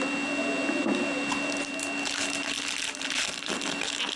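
Foil wrapper of a hockey trading-card pack being torn open and crinkled: a run of crackling starting about two seconds in. A steady hum sits underneath throughout.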